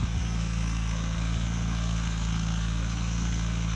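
An engine or motor running steadily at a constant pitch, a low, even drone.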